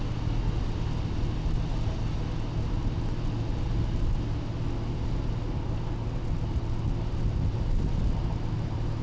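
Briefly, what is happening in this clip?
Steady low engine rumble with a constant machine hum.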